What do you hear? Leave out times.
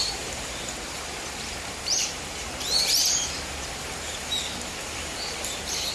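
Small birds chirping in short scattered calls over a faint, steady outdoor background.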